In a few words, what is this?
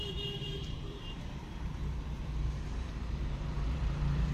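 road traffic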